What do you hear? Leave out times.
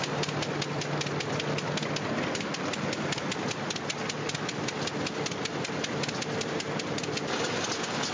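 Hart Parr 28-50 tractor engine idling with a rapid, even beat.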